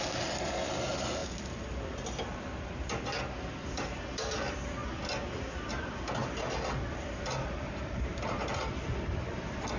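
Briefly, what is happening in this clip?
A handheld butane blowtorch hisses as it sears pork slices.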